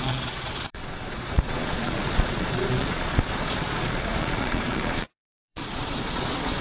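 A water tanker truck's engine runs steadily while water gushes from a ribbed delivery hose into a plastic storage tank. The steady noise cuts off abruptly twice, once very briefly and once for about half a second.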